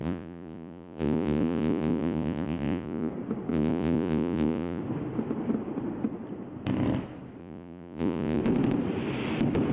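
Hallmark Relentless compound firework cake firing: a rapid run of sharp shots and bursts over continuous crackling. It dips briefly about half a second in and again about three-quarters through, then fires densely again.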